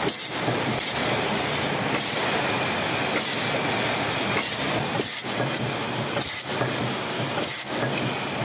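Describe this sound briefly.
Cold forging machine running, heading triangular-head anti-theft screw and rivet blanks.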